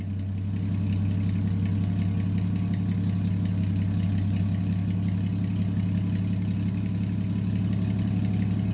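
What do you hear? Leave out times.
Old pickup truck's engine just after a cold start, heard at its side-exit tailpipe.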